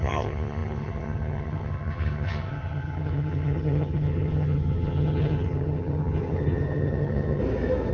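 Interior rumble of a SEPTA subway-surface trolley car, a Kawasaki light rail vehicle, running on the rails; the low rumble swells about two and a half seconds in and eases off near the end.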